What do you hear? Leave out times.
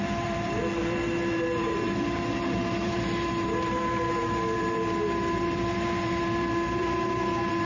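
Steady, loud hum of dockside machinery.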